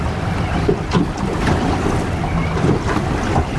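Strong wind buffeting the microphone while choppy waves splash and slap irregularly against the hull of an anchored boat.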